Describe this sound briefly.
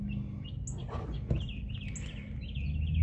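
A mockingbird chirping and singing repeatedly.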